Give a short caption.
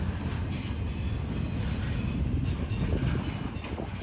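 Double-stack intermodal freight train's container cars rolling past: a steady rumble of steel wheels on rail.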